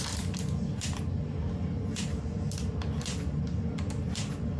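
Kitchen scissors snipping slashes into the top of proofed whole-wheat bread dough, a sharp snip roughly once a second, over a low steady hum.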